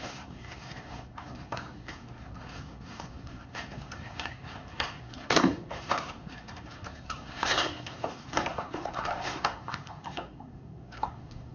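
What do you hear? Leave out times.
Cardboard packaging and hard plastic vacuum accessories being handled while unpacked: irregular rustles, scrapes and light knocks.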